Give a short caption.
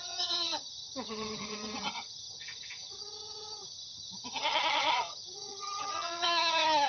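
Korean black goats bleating over and over.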